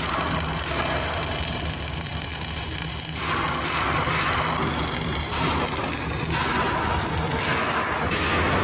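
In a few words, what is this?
welding arc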